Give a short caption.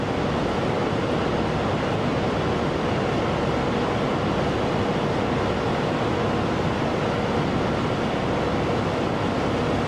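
High Output Auger on a Walinga Ultra-Lite bulk feed trailer running under load, discharging a steady stream of feed from its spout: a loud, even mechanical rush with a constant hum.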